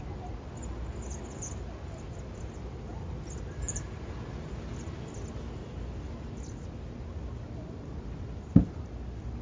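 A flock of birds in flight giving short, high, thin calls, scattered and clustered mostly in the first half, over a faint steady outdoor background. A single sharp thump near the end.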